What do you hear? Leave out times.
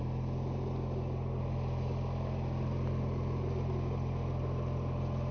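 MTD lawn tractor engine running steadily at an even speed.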